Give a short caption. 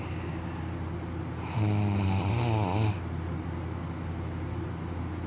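A young man snoring loudly in deep sleep, lying on his back with his mouth open: seven rattling snores at uneven intervals.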